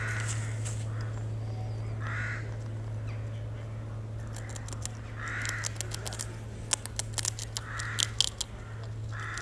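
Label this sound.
squirrel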